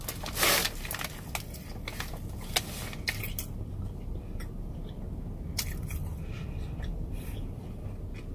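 Biting into and chewing a glazed doughnut and fried chicken sandwich, with scattered short wet clicks and a louder crunch about half a second in. A low steady hum runs underneath.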